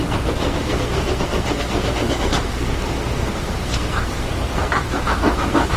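A small wooden part being hand-sanded in quick, short back-and-forth strokes, in two runs with a short pause between them. There is a sharper tap near the end.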